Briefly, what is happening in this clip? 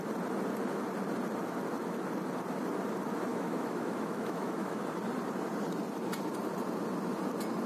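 Steady rushing noise inside an airliner cabin in flight: engine and airflow noise.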